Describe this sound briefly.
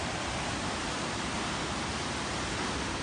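Ocean surf breaking over rocks and washing around a cliff base: a steady rush of churning white water.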